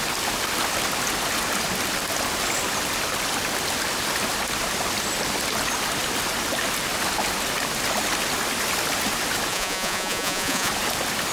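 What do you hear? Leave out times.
Shallow stream running fast over a stony bed between stone banks: a steady rush of flowing water.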